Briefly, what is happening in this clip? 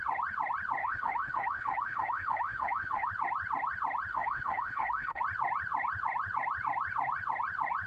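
Australian police siren in a fast yelp.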